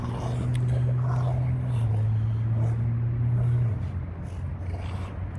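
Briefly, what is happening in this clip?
Rottweilers play-growling in a low, steady rumble while tugging against each other.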